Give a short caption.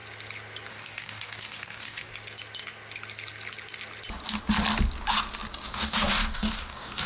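Running water first.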